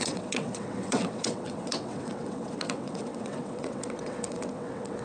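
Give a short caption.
Hands fitting a replacement exterior door handle and lock into a car door.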